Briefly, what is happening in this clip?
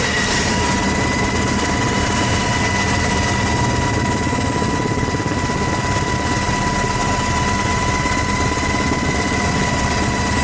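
Aircraft turbine engines running on an aircraft carrier's flight deck.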